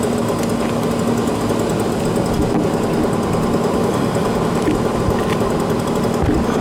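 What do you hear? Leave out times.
Steady rumbling hum of rooftop air-conditioning machinery running, with scattered ticks and scrapes.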